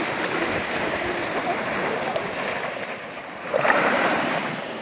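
Small surf washing onto a sandy beach: a steady wash of water, with one wave coming in louder about four seconds in.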